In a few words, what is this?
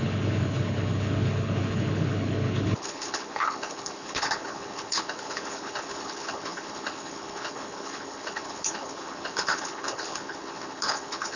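lathe chuck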